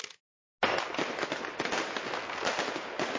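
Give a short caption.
New Year's fireworks going off, a dense, rapid crackle of overlapping bangs and pops.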